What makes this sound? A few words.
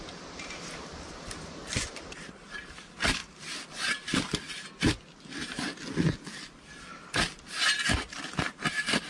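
handsaw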